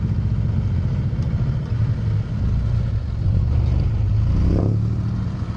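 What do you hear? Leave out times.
Diesel engine of a loaded UD Condor dump truck running as the truck drives by on a dirt track.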